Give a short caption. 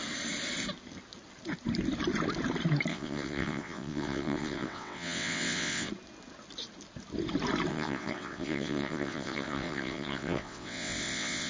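Scuba diver breathing underwater through a regulator: a short hiss with each inhale.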